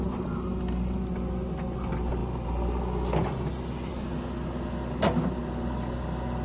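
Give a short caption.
Diesel engines of a JCB backhoe loader and a tractor running steadily while the backhoe digs, with a few sharp knocks.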